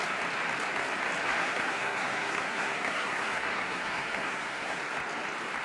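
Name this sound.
audience applause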